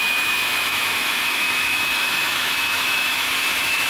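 Electric food processor running steadily, chopping garlic and culantro into a paste, its motor giving a high, steady whine.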